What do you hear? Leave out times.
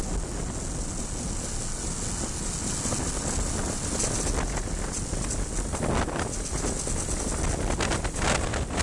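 Heavy wind buffeting on the microphone of a camera riding on a moving trials motorcycle, with the bike's engine running underneath. The noise is steady and rough, without a clear engine note.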